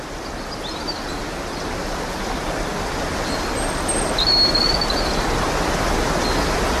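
Sea ambience: a steady, fairly faint rush of wind and water fading in slowly, with a few short high bird chirps about half a second in and again near the middle.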